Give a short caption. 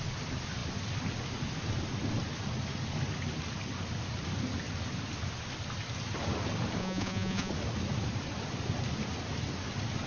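Heavy rain falling steadily, with low rolling thunder rumbling underneath that swells and fades.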